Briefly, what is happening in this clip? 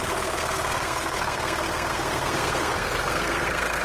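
An engine idling steadily, with canvas tarps dragged and rustled over it at times.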